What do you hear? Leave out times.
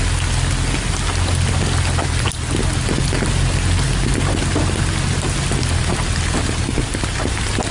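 Steady rain.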